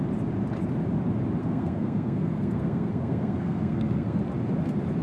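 Steady jet airliner cabin noise in flight: the low, even rush of engines and airflow heard from inside the passenger cabin.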